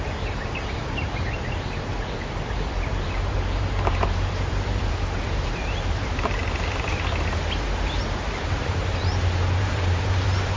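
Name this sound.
birds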